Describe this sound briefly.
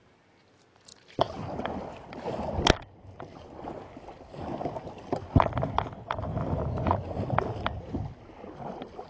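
Double-bladed kayak paddle stroking through the water: blades dipping and splashing with drips.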